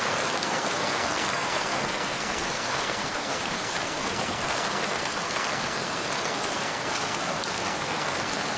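Steady hiss of rain, with faint scattered drop ticks.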